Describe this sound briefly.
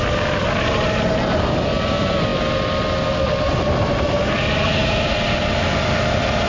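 iFlight Nazgul5 V2 FPV quadcopter's brushless motors whining in flight at a fairly steady pitch, over a rough, low rushing noise.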